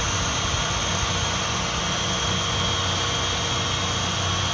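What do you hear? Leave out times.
Electric machine polisher with a foam pad running against car window glass, polishing off hard-water spots with window polish.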